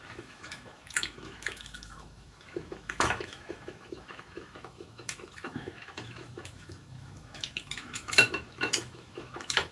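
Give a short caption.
Eating sounds at a shared pan of rabokki: chopsticks clicking against the pan and plates, with noodles being slurped and food chewed. Short sharp clicks come scattered throughout, a few of them louder.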